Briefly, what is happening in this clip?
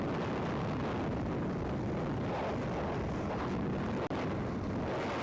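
Freefall wind rushing over the camera's microphone, loud and steady.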